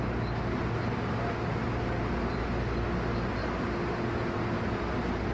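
Inside the carriage of an MTR Tung Chung line A-train, a steady electric-train hum: even running noise with a few fixed low tones that hold their pitch, from the train's electrical equipment and air conditioning.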